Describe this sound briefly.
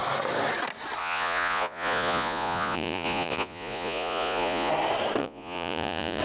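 Skateboard wheels rolling over concrete bowl walls, broken by a few sharp clacks of the board on the concrete.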